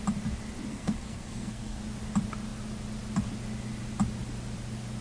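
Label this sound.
computer mouse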